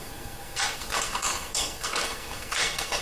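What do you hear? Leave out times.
Hard plastic toy vehicles clicking and rattling against each other in a cardboard box as a toy airliner is lifted out and handled.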